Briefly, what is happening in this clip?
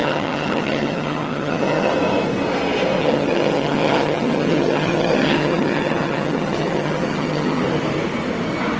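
Jet engines of a Citilink Airbus A320 at takeoff thrust as the airliner accelerates down the runway and climbs out.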